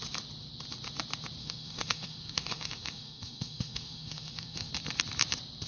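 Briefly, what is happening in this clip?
Instant yeast shaken from a paper packet onto a mound of flour: a faint patter of small, irregular ticks as the granules fall and the packet is tapped.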